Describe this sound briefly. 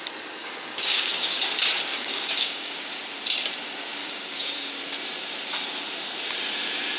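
Excavator working demolition rubble with a magnet-fitted concrete breaker attachment: repeated bursts of clattering and clinking as concrete chunks and scrap steel are crushed, sorted and dropped. The machine's engine drones steadily underneath.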